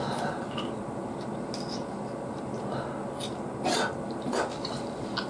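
Eating noises: faint clicks as a Japanese babylon sea snail (ばい貝) is picked from its shell with a thin pick, then two short, sharp, loud mouth noises about three and a half and four and a half seconds in as the meat is eaten, over a steady background hiss.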